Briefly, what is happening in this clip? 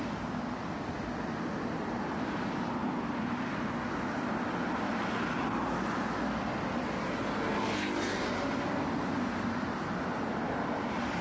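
Road traffic: motor vehicle engines running and passing in a steady wash of traffic noise.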